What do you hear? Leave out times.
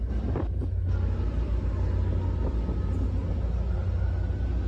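Commuter-rail diesel locomotive, an EMD F40PH, running with a loud, steady low drone as its train moves through the station. Over it a siren wails slowly up and down.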